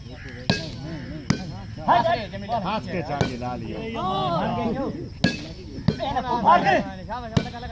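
A plastic volleyball struck by players' hands in a rally: six sharp slaps at uneven intervals, with men's voices calling between the hits.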